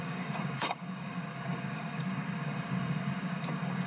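Steady low background hum from the recording, with a single sharp mouse click about a second in.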